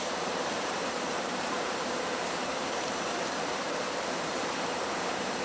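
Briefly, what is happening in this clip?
SEPTA Silverliner IV electric multiple-unit train at the platform.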